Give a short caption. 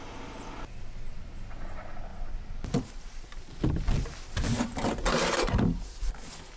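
Handling noise as camping gear is moved about: stainless steel containers knocked and clinked as they are set down on wicker baskets, with rustling between many sharp knocks.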